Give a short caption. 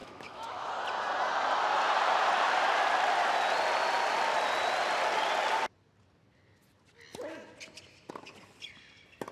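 Tennis rally on a hard court: a string of racket strikes on the ball with shoe squeaks between.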